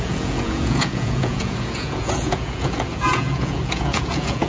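Several sharp clicks and taps of plastic parts inside an inkjet printer being handled, over a steady low rumble like a road vehicle's engine running.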